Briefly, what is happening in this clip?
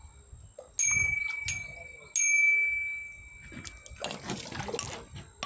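A hooked crucian carp splashing and thrashing at the water's surface.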